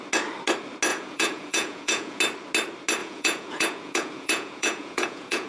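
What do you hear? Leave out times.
Ball-pein hammer beating a small piece of hot steel, held in pliers, on a rusty steel block used as an anvil.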